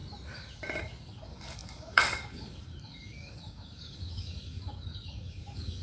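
Chickens clucking, with one sharp knock about two seconds in.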